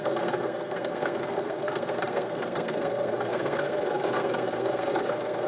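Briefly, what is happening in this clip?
Drill press running with a wire wheel brush fitted, a steady motor hum.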